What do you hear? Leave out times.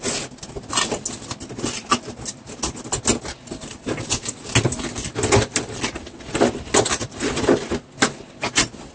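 Rapid, irregular scraping and clicking of a knife and metal shears working the tough skin of a triggerfish on a plastic cutting board.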